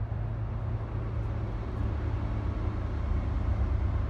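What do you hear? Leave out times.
Wind buffeting a phone's microphone outdoors: a steady low rumble with a light rustling haze over it.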